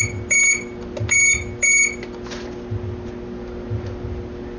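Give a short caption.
Wireless GSM alarm system beeping.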